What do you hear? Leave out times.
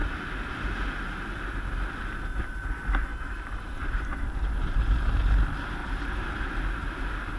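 Steady rush of airflow over a helmet-mounted camera in paraglider flight.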